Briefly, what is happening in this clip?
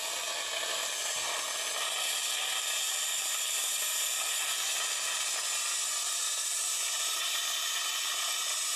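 Air-driven, 3D-printed venturi jet siphon hissing steadily as it sucks air and excess oil out of an engine cylinder through a thin tube, sounding like the suction in a dentist's office.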